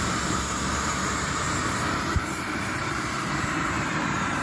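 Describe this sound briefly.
KingTech K45G4+ model jet turbine running on a ground test run: a loud, steady turbine whine over the rush of the exhaust.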